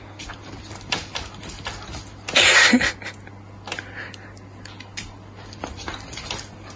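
Golden retriever puppy playing tug with a plush toy on a hardwood floor: scattered light clicks and scuffs of claws and toy, with a loud short burst about two seconds in and a smaller one just after. A steady low hum runs underneath.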